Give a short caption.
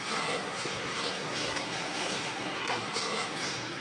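Construction-site noise.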